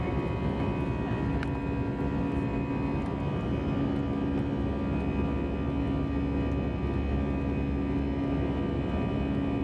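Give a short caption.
Cabin noise of an Airbus A320 in its climb after takeoff, heard beside the wing-mounted jet engine: a steady engine drone with several held tones over a rush of air.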